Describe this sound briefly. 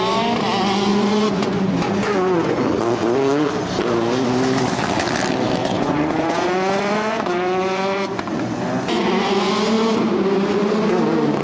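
Mitsubishi Lancer Evo IX rally car's turbocharged 2.0-litre four-cylinder engine revving hard, its pitch rising and dropping back again and again as it accelerates, shifts gear and lifts through tight turns.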